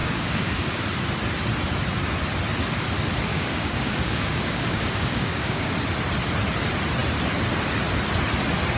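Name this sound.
river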